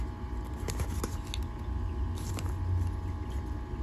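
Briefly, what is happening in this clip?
Origami paper rustling and crackling as fingers fold and crease it, with a few short sharp crackles.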